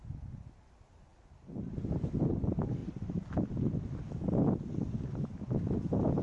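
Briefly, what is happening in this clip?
Wind buffeting a phone's microphone in gusts.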